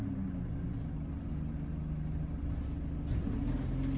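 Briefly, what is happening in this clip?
Alexander Dennis Enviro200 single-decker bus heard from inside the passenger saloon while driving, its engine note rising and falling several times as it pulls away, changes gear and slows.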